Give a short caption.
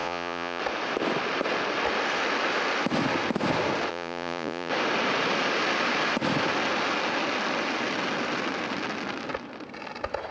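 Aerial firework shells launching and bursting in a display.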